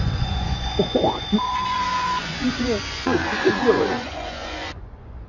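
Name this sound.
motor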